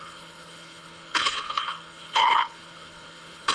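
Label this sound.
parrot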